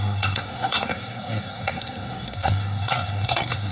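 Screwdriver tip clicking and scraping against the steel shell and hub of an Isuzu Panther brake booster as it is pried apart: a string of sharp, irregular metallic clinks, a cluster of them near the end.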